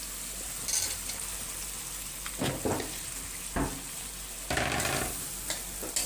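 Tomato-onion masala sizzling in a steel kadhai while boiled potato pieces are tipped in. A series of short knocks and scrapes comes from the spoon and bowl against the pan, the longest scrape about four and a half seconds in.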